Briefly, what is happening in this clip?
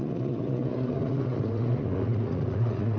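Race car engines from classic McLaren F1 GTRs and a BMW 3.0 CSL running at low speed as they roll past.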